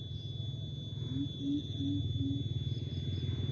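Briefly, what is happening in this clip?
A coucal calling in short runs of deep, evenly spaced hoots, a few at a time.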